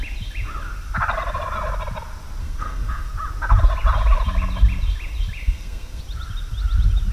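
Osceola wild turkey gobbling twice, about one and a half seconds in and again about three and a half seconds in, each a rattling call about a second long. Small birds chirp throughout, under a low rumble with a thump near the end.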